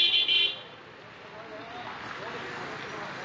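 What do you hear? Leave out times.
Vehicle horn honking over street noise and voices.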